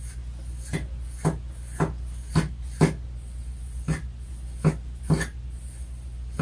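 Metal grooming comb pulled through a long-haired Chihuahua's coat in short, scratchy strokes, about one or two a second, working out the shedding undercoat.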